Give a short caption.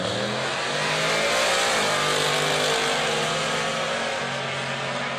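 Drag-racing launch: the 1978 Chevy van and the car beside it accelerating hard off the line at full throttle.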